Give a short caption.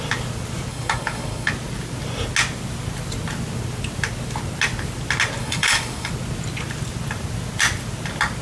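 Small screwdriver and hard plastic toy clicking and tapping as a tight battery-cover screw on a Tomy Trackmaster toy engine is worked loose: about a dozen faint, unevenly spaced clicks.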